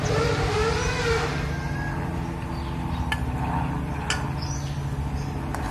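A metal spoon clinking a few times against a stainless steel bowl while eating, over a steady low hum. In the first second and a half a wavering pitched sound is the loudest thing.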